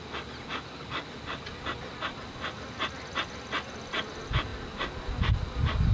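Rapid, even panting, about three breaths a second. Low thumps and rumbles join in near the end.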